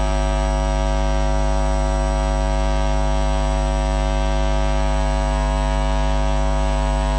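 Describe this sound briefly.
Steady, faint electrical mains hum with a buzz of higher overtones, unchanging throughout.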